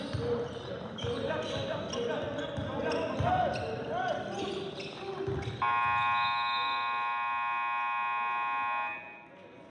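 Basketball bouncing and sneakers squeaking on a hardwood gym floor, with players' voices. About five and a half seconds in, the scoreboard buzzer sounds, a loud steady blare of several tones held for about three seconds, marking the clock running out.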